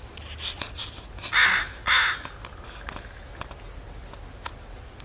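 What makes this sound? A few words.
crow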